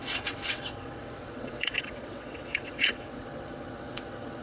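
Steady low hum of a D5 water-cooling pump circulating coolant in a test loop. Brief rustling of handling in the first second, then three sharp clicks about two to three seconds in, like a metal blade knocking against the pump housing.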